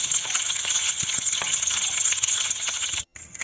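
Fresh curry leaves frying in hot oil in a steel pan: a dense, steady sizzle full of rapid crackles and pops. About three seconds in it drops abruptly to a much fainter sizzle with scattered pops.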